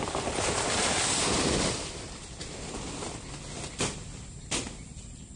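Dry banana leaves rustling for about two seconds as someone moves through them, after a sharp knock just at the start. Two short sharp snaps follow near the end.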